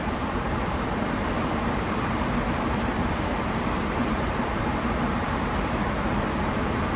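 Compressed-air spray gun hissing steadily as it sprays Cerakote coating onto a hanging rifle part, with a faint low hum underneath.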